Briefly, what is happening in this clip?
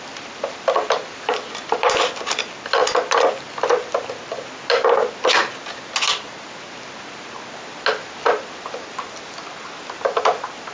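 Wooden dog puzzle toy clacking and knocking as a dog works its sliding covers and levers to get at hidden treats: irregular clusters of sharp wooden clicks and rattles.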